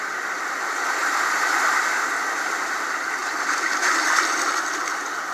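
Sea water rushing and splashing around a whale in a film soundtrack, heard off a TV speaker: a rushing hiss that swells about one and a half seconds in and again around three and a half seconds in.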